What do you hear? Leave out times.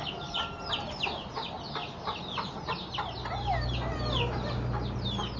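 Chickens clucking and chirping.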